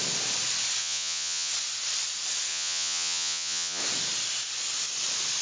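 Compressed-air blow gun with a long metal wand hissing steadily as it blasts sawdust and chips off a router sled table, with a deeper rush near the start and again about three and a half seconds in.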